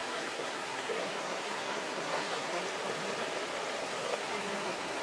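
Creek water spilling over a low rock weir: a steady rushing splash.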